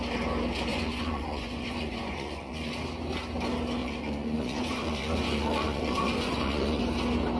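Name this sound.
wood chipper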